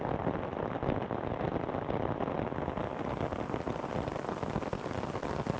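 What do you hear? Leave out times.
Heavy rain pouring steadily, a dense, unbroken patter of drops.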